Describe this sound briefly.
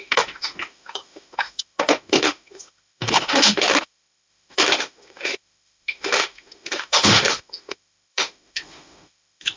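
Chunks of dry edible clay being bitten and chewed close to the microphone: irregular crisp crunches, some single and some in quick clusters.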